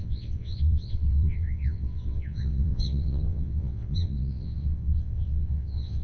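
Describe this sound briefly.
Several small birds chirping and calling, in short quick notes scattered throughout, over a constant low rumble.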